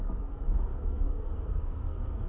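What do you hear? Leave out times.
Car engine and tyre rumble heard from inside the cabin during slow driving.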